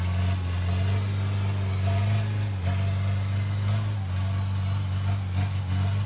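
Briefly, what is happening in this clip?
Off-road Toyota Hilux 4x4's engine running loud and steady at a constant low drone, its revs rising and dipping slightly now and then.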